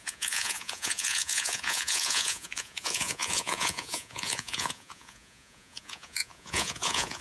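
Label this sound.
plastic bag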